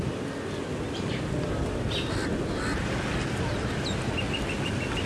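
Birds calling over a steady low outdoor rush: a few short calls about two seconds in, then a rising whistle and a quick run of about seven short high pips near the end.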